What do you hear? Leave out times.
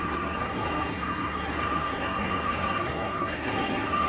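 Machinery of a fish and pet feed processing plant running: a steady mechanical drone with several steady whining tones over it.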